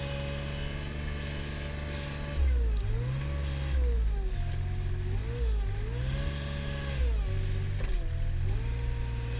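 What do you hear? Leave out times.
Engine of a Mustang compact wheel loader working under load while pushing into a grass pile, its revs rising and falling again and again.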